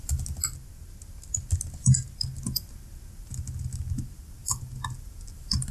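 Computer keyboard keystrokes: sparse, irregular clicks as code is typed, a few at a time with pauses between.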